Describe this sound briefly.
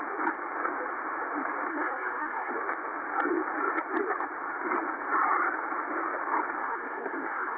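Shortwave static from an XHDATA D-808 receiver's speaker in upper-sideband (SSB) mode, on the 6676 kHz Mumbai Volmet channel.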